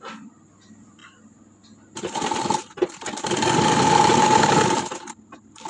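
A sewing machine stitching a seam in short runs. After a couple of seconds of quiet fabric handling with a few faint clicks, the machine starts about one and a half seconds in. It stops briefly twice, then runs on.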